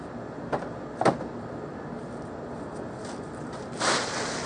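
Two sharp knocks about a second in, then a short scraping rustle near the end, over steady outdoor background noise.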